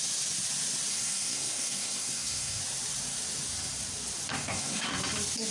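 Chopped ridge-gourd peel sizzling in hot oil in a kadai just after going in: a steady frying hiss that slowly eases. Near the end come a few knocks and scrapes as a spatula starts stirring against the pan.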